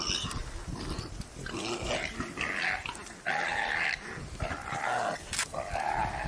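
Warthog squealing in distress while a leopard bites and pins it down: a series of harsh cries, each under a second long, starting about one and a half seconds in, with a low rumble of growling and scuffling beneath.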